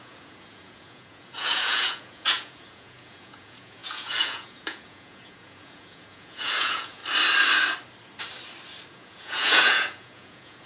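A table knife scraping around the inside of a metal springform cake pan, in about half a dozen short scrapes with a couple of sharp clicks of the blade on the metal. The scraping loosens a chilled cheesecake from the side of the pan.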